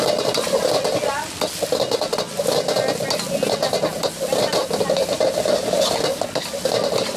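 Fried rice being stir-fried in a hot wok: a metal spatula scrapes and clanks rapidly against the pan in repeated bouts over the sizzle of the frying rice. The clanking stops near the end.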